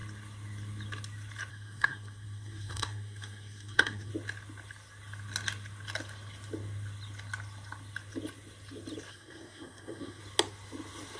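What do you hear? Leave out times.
A dog chewing and crunching a whole rabbit carcass.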